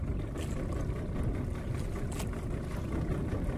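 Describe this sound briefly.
Small fishing boat at sea: a steady low rumble.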